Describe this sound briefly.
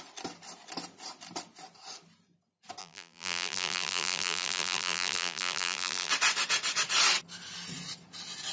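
Sandpaper being rubbed by hand over XPS foam in spells of rapid back-and-forth strokes, with short pauses between, and one steadier stretch of continuous rubbing.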